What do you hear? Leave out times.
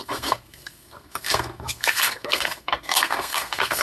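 Paper being worked by hand.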